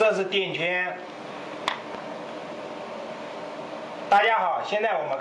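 A steady low hum runs throughout, with two short stretches of a man's voice and a single sharp click about one and a half seconds in.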